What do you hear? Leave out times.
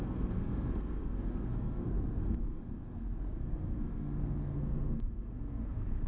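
A car's engine and tyre noise are heard from inside the cabin as the car is driven around a race track.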